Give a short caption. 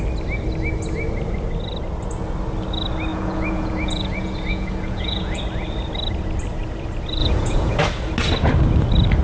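Compound bow shot at a feral hog.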